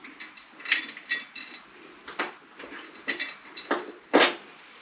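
Irregular small metal clinks and taps as a nut and bolt are worked by hand up under a motorcycle's rear fender, with one louder knock about four seconds in.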